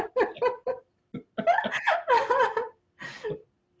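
People laughing in short choppy bursts, with a few words mixed in.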